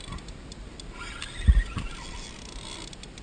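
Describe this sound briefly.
A few dull knocks over a quiet background of faint, light patter.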